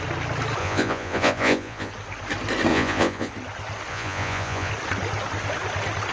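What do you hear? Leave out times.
Shallow stream water running steadily around the sluice box.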